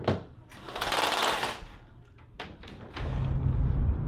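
Clicks, then a rattling clatter about a second long, as venetian window blinds are handled and pulled aside, with a couple more clicks after. Near the end a steady low outdoor hum of traffic comes in.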